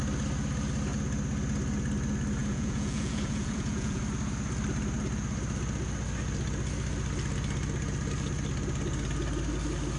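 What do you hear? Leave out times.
A 4WD's engine running steadily.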